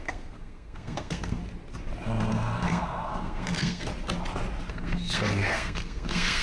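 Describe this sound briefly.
A small knife cutting the packing tape on a cardboard shipping box, with scraping and rustling of the cardboard and scattered clicks and knocks as the box is handled.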